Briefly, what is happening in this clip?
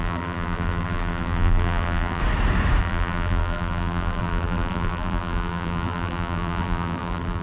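Road and traffic noise heard while driving, a steady noise with a few faint whining tones.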